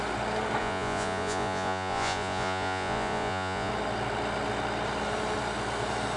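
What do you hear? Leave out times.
Timber truck's diesel engine running steadily to drive the loader crane's hydraulics, with steady whining tones that shift in pitch as the crane moves.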